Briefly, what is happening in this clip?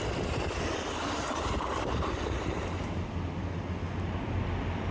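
Road traffic on a town street.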